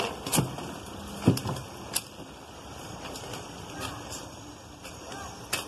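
Footsteps on a path of stepping stones and dry leaf litter: a few separate steps and crunches over a steady background hiss.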